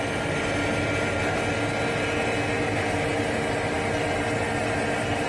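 1992 Okuma LB-25 CNC lathe running: a steady machine hum with several held whining tones over a low rumble.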